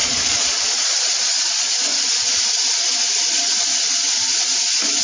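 Water just added to hot mustard oil and spice paste in a kadai, sizzling with a loud, steady hiss as the masala steams, while a wooden spatula stirs it.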